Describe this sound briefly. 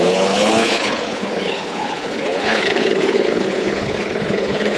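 Several motoball motorcycles revving and running at once, their engines rising and falling in pitch as the riders accelerate and slow around the pitch.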